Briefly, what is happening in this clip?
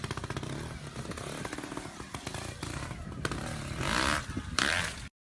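A trials motorcycle's engine running with quick throttle blips.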